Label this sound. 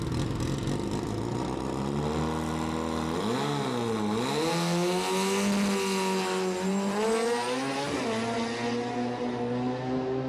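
race car engine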